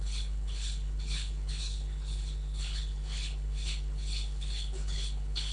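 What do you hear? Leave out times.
Steady low electrical hum.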